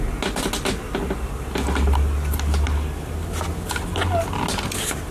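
Scattered light clicks and taps at an uneven pace, with a low rumble from about one and a half seconds in: handling noise as the camera is picked up and moved closer.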